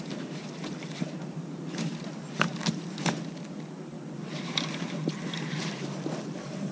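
Rod and baitcasting reel handled while a jerkbait is worked. Three sharp clicks come in quick succession near the middle, over a steady low outdoor rumble.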